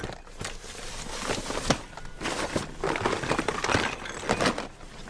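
Continuous rustling, crackling and knocking of gear and a plastic cooler box being shifted and packed into a car's boot, with many sharp clicks. It breaks off abruptly just before the end.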